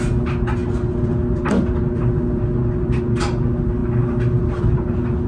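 A laundry machine running with a steady hum, overlaid by scattered clacks and knocks of a door or lid being handled. The loudest is a single sharp knock a little under one and a half seconds in.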